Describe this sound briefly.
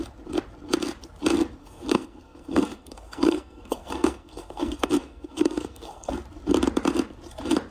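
Crushed and shaved ice being chewed close to the microphone.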